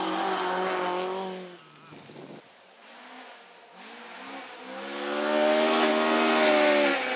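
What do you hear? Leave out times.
Rally cars on a gravel stage passing one after another, four loud passes in all. Each engine is revved hard, its note dipping at each lift or gear change and climbing again.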